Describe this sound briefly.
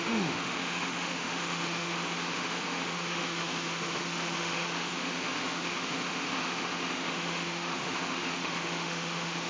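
Mulch blower truck running steadily: a constant engine-and-blower drone with a hum, over a rush of air and bark mulch blowing out through the hose.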